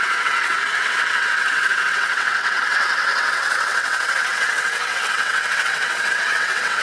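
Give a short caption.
OO-gauge model train running round a curved track: a steady high whine from the locomotive and wheels.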